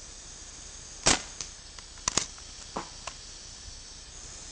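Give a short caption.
Compressed-air-fed Daisy 760 Pumpmaster BB gun firing.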